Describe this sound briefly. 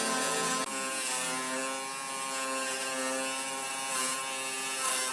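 Electric power tool motor running with a steady buzzing hum, its pitch wavering slightly now and then as it is worked.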